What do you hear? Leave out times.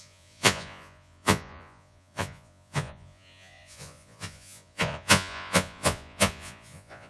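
Plastic rear quarter trim panel being knocked into place by hand, its retaining clips snapping into the body.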